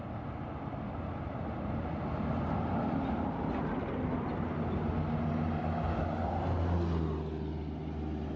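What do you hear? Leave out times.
Highway traffic passing close by: buses and trucks go past one after another, their diesel engines and tyres swelling and fading.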